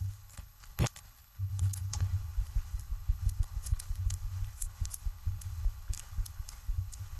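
Lip gloss wand being dabbed and drawn across lips, making faint sticky clicks and taps. The clicks are sparse at first and come thick and fast from about a second in, over a low rumble.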